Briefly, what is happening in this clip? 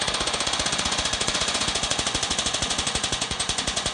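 Pneumatic rivet gun hammering a red-hot rivet into a steam boiler's mudring.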